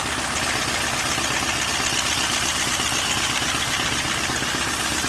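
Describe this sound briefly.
Argus As 10 inverted air-cooled V8 aircraft engine idling steadily, propeller turning.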